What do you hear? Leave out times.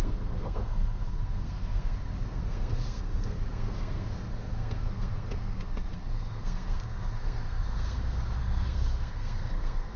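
Cab interior of a Toyota Tundra pickup driving slowly over a rough dirt trail: a steady low engine and road rumble.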